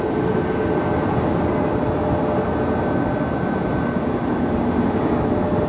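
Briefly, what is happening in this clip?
Jet airliner engines running, a loud, even rush with steady whining tones over it.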